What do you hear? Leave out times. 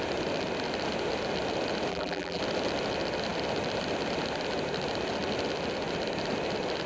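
Buell 1125R motorcycle cruising steadily at road speed: a constant rush of wind over the microphone mixed with the drone of its V-twin engine.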